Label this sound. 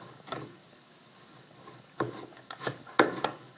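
floppy drive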